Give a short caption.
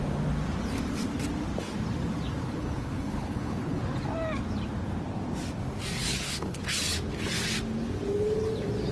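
A few faint, short bird chirps over a low steady outdoor hum.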